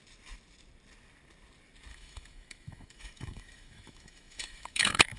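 Footsteps through dry leaf litter and brush, with soft thuds and light crackling. About four and a half seconds in, a brief loud rustling scrape of twigs or branches dragging past.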